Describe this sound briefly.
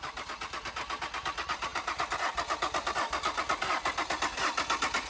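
Starter motor cranking a Ford Escape's engine over on a NOCO jump pack. It is a fast, even chugging that grows steadily louder, and the engine does not catch.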